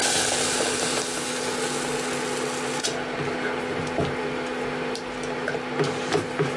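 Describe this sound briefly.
Cooking in a small stainless steel saucepan.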